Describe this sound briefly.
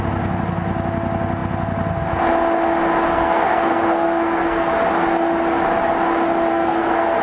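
Yamaha MT-07's parallel-twin engine with an Akrapovič titanium exhaust, running on a dyno.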